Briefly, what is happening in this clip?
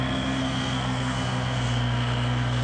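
RTR40 rotator tow truck running its engine steadily to drive the hydraulic boom as it rotates over the cab.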